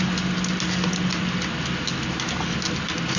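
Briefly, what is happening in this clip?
Metal knitting needles clicking and tapping faintly and irregularly as wool yarn is worked into a 2x2 rib.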